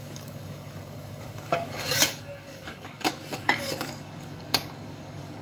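Steel spatula clinking and scraping against a griddle and a steel plate as a cooked paratha is lifted off and set down: a handful of sharp clinks, the loudest about two seconds in.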